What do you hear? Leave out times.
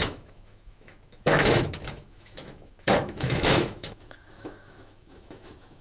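Washing machine's sheet-metal back panel knocking and clattering as it is pushed into place.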